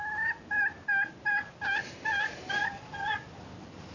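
A chicken calling: a run of about ten short pitched calls, roughly three a second, the first one drawn out and rising.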